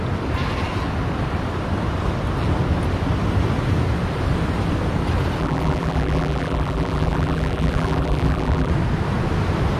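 Steady rumble of wind buffeting the microphone, mixed with the wash of surf against rocks.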